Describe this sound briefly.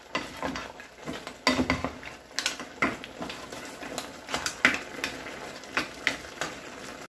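Wooden spoon stirring mussels and shrimp in a frying pan, irregular knocks and clacks of the spoon against the pan and the mussel shells.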